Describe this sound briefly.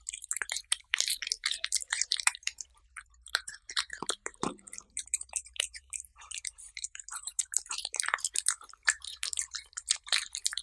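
A cat eating soft chicken-breast purée right at the microphone.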